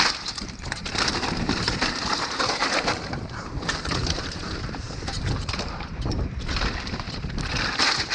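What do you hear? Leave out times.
Downhill mountain bike ridden fast over a dirt and rock trail: wind rushing over the action-camera microphone, tyres rumbling on the ground, and the chain and frame rattling and knocking over bumps.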